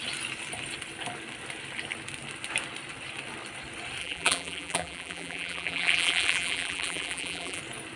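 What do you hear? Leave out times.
Chicken pieces sizzling in curry sauce in a wok, stirred with a spatula that clicks and scrapes against the pan again and again.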